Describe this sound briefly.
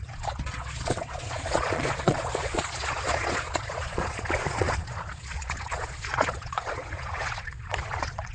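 Shallow muddy water splashing and sloshing in irregular bursts as hands grope through it and legs wade, with a steady low rumble underneath.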